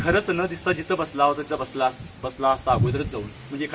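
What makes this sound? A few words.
snake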